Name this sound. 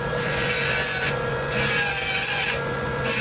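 file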